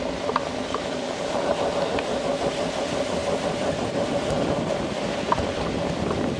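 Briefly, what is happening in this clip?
Street noise picked up by a camera on a moving bicycle: wind on the microphone and road noise, with motor traffic passing and scattered light clicks and rattles. The sound changes abruptly a few times, as between joined clips, and is quieter in two short stretches where an engine's pitch rises and falls.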